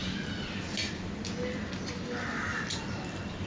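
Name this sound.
crow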